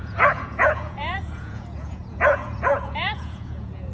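A dog barks twice, then twice more about two seconds later, and each pair of barks is followed by a high, rising whine.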